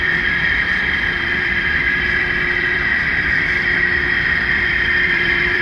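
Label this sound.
model train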